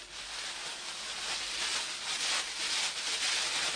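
Plastic bag rubbed over the dry terra sigillata slip on a small clay vase, polishing it up to a shine: a dry, hissy rubbing that rises and falls.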